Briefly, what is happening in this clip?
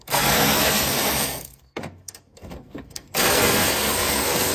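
Power ratchet running in bursts, spinning out the bolts that hold a car door's window regulator.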